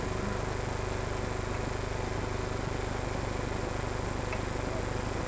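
Steady electrical hum and hiss with a constant high-pitched whine, unchanging throughout.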